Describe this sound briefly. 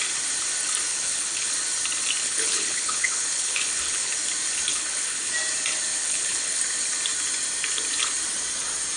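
A thin stream of water running from a chrome mixer tap into a ceramic bathroom basin.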